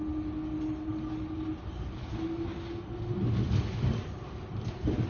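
Cabin sound of a BN T2000 low-floor tram in motion: continuous rumble of wheels on rail with a steady hum from the drive that breaks off about one and a half seconds in and briefly returns. The rumble grows heavier about three seconds in, and a few knocks come near the end.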